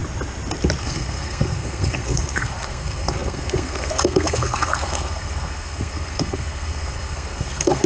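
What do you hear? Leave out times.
Water rushing and slapping against a kayak's hull through a choppy riffle.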